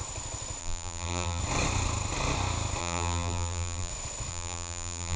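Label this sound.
motorcycle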